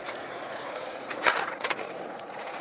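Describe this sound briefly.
Skateboard wheels rolling over rough tarmac, the rumble swelling and fading as the board passes, with sharp clacks of the board popping and landing.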